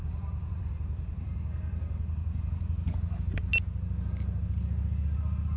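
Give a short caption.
Low, fluttering rumble of wind buffeting the microphone.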